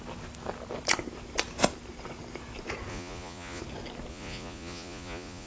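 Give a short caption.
Close-miked chewing of a fried-chicken twister wrap with lettuce and tomato in a tortilla: wet mouth sounds broken by irregular sharp crunches and crackles.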